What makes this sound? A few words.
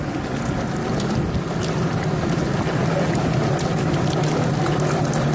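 boat motor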